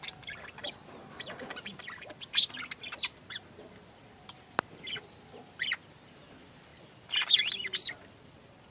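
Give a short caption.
Budgerigars chattering in many short, high chirps.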